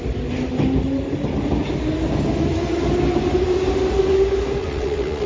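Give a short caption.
Inside a St Petersburg metro car of type 81-540.2 accelerating away from the station into the tunnel.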